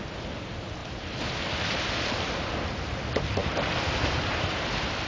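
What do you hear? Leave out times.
Small sea waves washing in the shallows around a paddleboard, with wind buffeting the microphone.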